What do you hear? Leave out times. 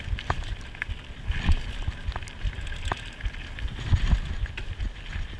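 Mountain bike rolling fast down a dirt forest trail: a steady rumble of knobby tyres on dirt and the bike rattling over roots and stones, with frequent sharp knocks and clicks.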